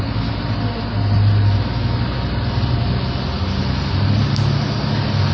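A 4x4's engine running steadily at low trail speed, heard from inside the cab. Its note rises a little about three and a half seconds in. A single sharp click comes about four and a half seconds in.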